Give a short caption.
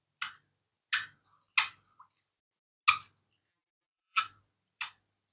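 Plastic liquid-soap dispenser pump worked by hand, squirting water into a bowl of water.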